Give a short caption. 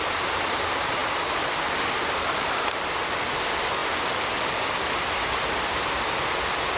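Steady rush of flowing river water from the Tanaro.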